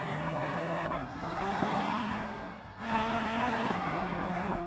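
Porsche Panamera 4 E-Hybrid's 2.9-litre twin-turbo V6 pulling under acceleration, with tyre and wind noise. The engine note climbs, then steps down in pitch twice, as at upshifts of the gearbox.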